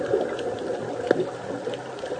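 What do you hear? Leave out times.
Scuba diver breathing through a regulator underwater.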